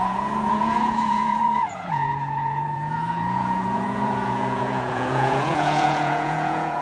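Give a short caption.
Two drift cars sliding in tandem, tires squealing in a steady high howl while their engines rev up and down under the throttle.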